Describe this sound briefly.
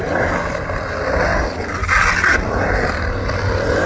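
Skateboard wheels rolling on the concrete of a skatepark bowl, the rumble swelling and fading as the board carves up and down the walls.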